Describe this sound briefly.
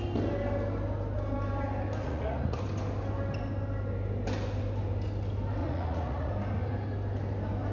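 Badminton rackets striking shuttlecocks.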